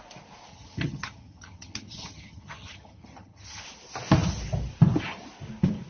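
Footsteps and hollow thumps of someone walking inside an old bus over its metal floor and entrance steps, with scattered sharp clicks and knocks. The heaviest thumps come about two thirds of the way in.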